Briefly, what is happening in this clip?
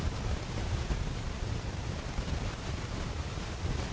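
Wind buffeting the microphone: a steady, even rush of noise with a heavy, fluctuating low rumble.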